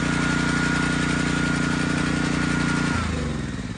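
Honda engine of a gas pressure washer running steadily and evenly at its governed speed after a carburetor cleaning, with no stumbling; about three seconds in it is shut off and winds down.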